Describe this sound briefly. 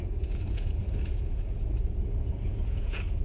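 Passenger train running along the track, heard from inside the carriage: a steady low rumble with a few scattered clicks and knocks.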